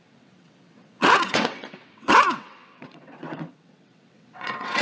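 A dog barks loudly twice, about a second apart, then once more faintly.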